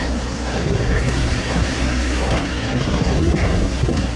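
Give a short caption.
Indistinct voices of people nearby over a steady low outdoor rumble.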